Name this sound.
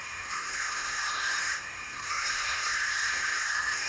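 angle grinder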